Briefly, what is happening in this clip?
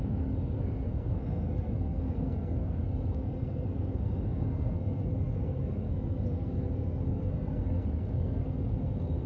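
Cabin noise inside an Airbus A320neo airliner on approach: a loud, steady rumble of airflow and engine, with an even low hum from its CFM LEAP-1A engines.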